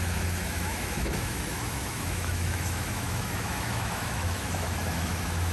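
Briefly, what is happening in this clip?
Road traffic rumble and general city street noise.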